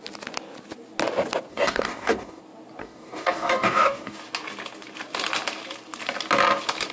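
Padded paper mailer envelope being handled and opened by hand: irregular rustling and crinkling with sharp crackles, in several louder bursts.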